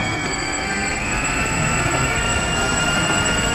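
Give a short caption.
Durafly Tundra RC plane's electric motor and propeller whining at takeoff power during its takeoff run, heard from on board. The whine holds steady with several tones, dipping slightly early on, over a rough low noise.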